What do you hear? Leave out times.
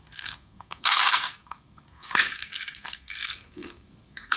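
Glossy slime worked by hand, giving irregular sticky crackles, clicks and pops with short pauses between squeezes.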